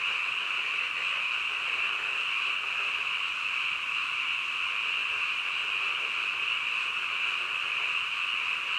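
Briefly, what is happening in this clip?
Dense chorus of many frogs calling at once, merging into a steady, unbroken din.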